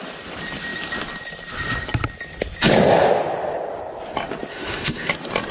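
A single shotgun blast about two and a half seconds in, with a long echoing tail. About two seconds later comes a sharp metallic click as the break-action double-barrel shotgun is opened, with rustling brush around it.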